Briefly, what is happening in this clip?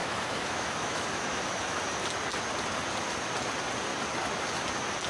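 Steady rain, an even hiss with single drops plinking now and then.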